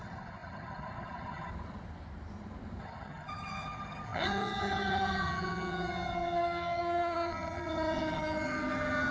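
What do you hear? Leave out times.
Fire engine pulling out with its engine rumbling.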